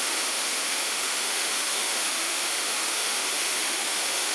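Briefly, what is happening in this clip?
Garden waterfall spilling down a rock face.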